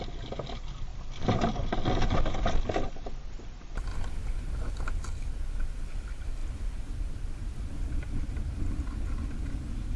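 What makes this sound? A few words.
fish handling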